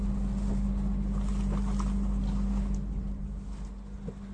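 Passenger train coach heard from inside, rolling slowly into a station: a low rumble with a steady hum over it, easing off about three seconds in.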